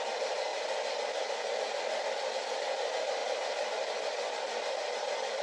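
Steady hiss of radio static from a spirit box, with no voice or word breaking through.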